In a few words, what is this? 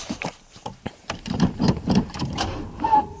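car engine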